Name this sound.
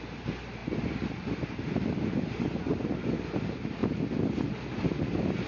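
wind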